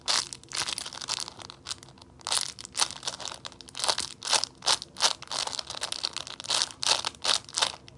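Small clear plastic bag stuffed with toilet paper and beads, squeezed and pressed in the hands: irregular crinkling and crunching of the plastic.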